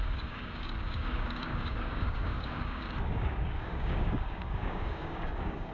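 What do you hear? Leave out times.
Wind buffeting the microphone of a camera on a moving bicycle, over a steady rumble from the tyres on a rough track.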